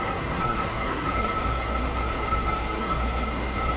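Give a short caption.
Room tone between speech: a steady hiss with a low hum underneath and two thin, constant high-pitched whines.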